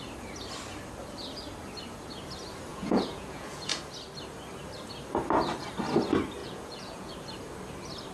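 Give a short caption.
Wooden panels of a small digging box being handled and screwed together with a hand screwdriver.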